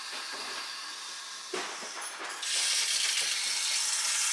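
Barrier under-sink water filter with a freshly fitted cartridge, hissing as water under pressure fills it and air is pushed out. There is a short knock a little under two seconds in, and the hiss grows much louder about halfway through.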